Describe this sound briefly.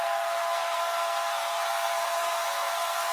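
Robinson light helicopter in flight, heard from inside the cabin: a steady high whine of several tones over an even rush of noise.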